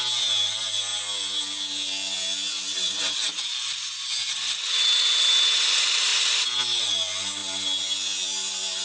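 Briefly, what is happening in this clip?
DeWalt DCG405B 20V brushless 4-1/2-inch angle grinder switched on and running with a steady high whine, cutting a metal pipe with a cut-off disc. A lower, wavering hum comes up in four spells as the disc bites into the pipe.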